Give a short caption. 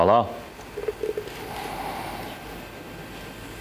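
Liquid running from a draft beer faucet into a pitcher as beer pushes the rinse water out of the cleaned line, with scattered clicks and knocks.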